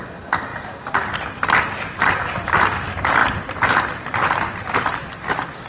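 Crowd clapping in unison, a steady beat of about two claps a second with each clap slightly spread out.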